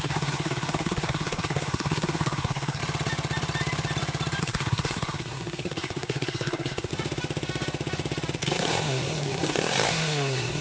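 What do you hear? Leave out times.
KYMCO KCR125's single-cylinder four-stroke engine idling through a one-off custom muffler, with a rapid, even exhaust pulse.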